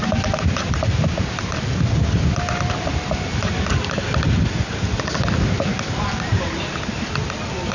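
Low wind rumble on the microphone, with scattered sharp clicks and taps throughout.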